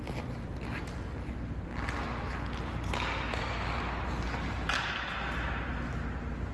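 Ice skates carving and scraping across the ice in a hiss that builds and fades over a few seconds, then a single sharp crack of a hockey stick shooting a puck about four and a half seconds in, over a steady low rumble.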